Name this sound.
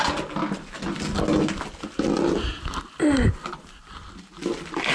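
human breathing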